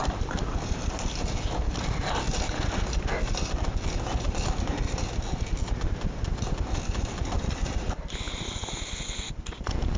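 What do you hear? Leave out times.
Baby bouncing in a hanging baby jumper: a rapid, irregular patter of taps and knocks from the jumper's seat and straps and small feet pushing off a wooden floor.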